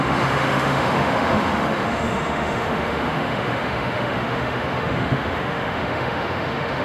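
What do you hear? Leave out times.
Steady engine rumble over a wash of outdoor noise.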